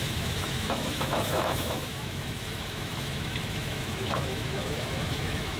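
Tomato sauce sizzling and simmering in a frying pan while a silicone spatula stirs it, with a few short scrapes against the pan, over a steady low rumble.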